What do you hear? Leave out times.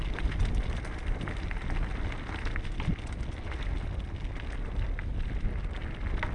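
Riding a mountain bike over a rough dirt and gravel trail: heavy wind rumble on the camera's microphone with scattered rattles and knocks from the bike over stones.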